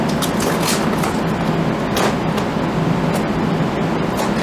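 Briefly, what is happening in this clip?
Cardboard shipping box being opened by hand: scraping and rustling of the flaps, with a few sharp clicks.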